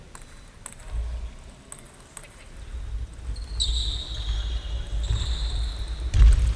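Table tennis ball bouncing and being struck: a few sharp separate clicks at first, then a rally with a loud knock near the end, over a low hall rumble. A thin high tone runs through the second half.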